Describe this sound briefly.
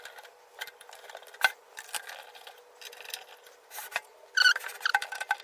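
Light metallic clicks, scrapes and knocks as a microwave oven's magnetron is handled and fitted back into the oven's sheet-metal housing.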